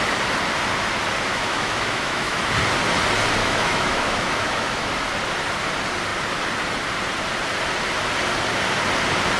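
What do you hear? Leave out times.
Sea surf washing onto a rocky shore.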